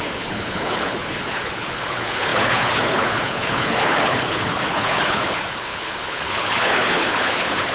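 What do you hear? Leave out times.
Jet roar from the Rolls-Royce Trent XWB engines of an Airbus A350 rolling on a wet runway.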